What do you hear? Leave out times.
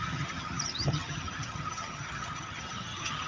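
Bicycle being ridden along a paved road, with a steady high-pitched squeal and low wind rumble on the microphone.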